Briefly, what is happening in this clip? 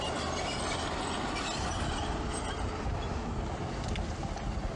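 Crawler bulldozer working, its diesel engine running steadily under metal tracks clattering and squeaking.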